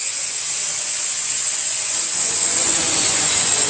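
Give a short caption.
Angle grinder with a cut-off disc cutting thin sheet steel: a few handling clicks.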